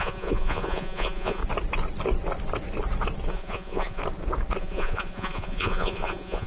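Close-miked biting and chewing of a sausage onion bread roll: a steady run of short mouth clicks, with one sharper click about five and a half seconds in.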